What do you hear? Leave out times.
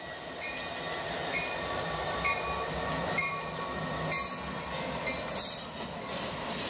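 A Union Pacific local freight, a diesel locomotive with two empty covered hopper cars, approaches, passes close by and fades away.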